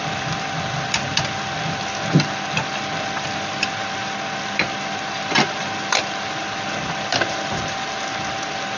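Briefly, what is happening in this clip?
Scattered clinks and knocks of a steel saucepan, its lid and utensils being handled beside an induction cooktop, over a steady electrical hum.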